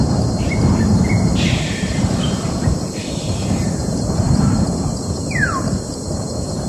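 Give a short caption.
Jungle nature ambience: a low rumble that swells and fades under a steady high hiss.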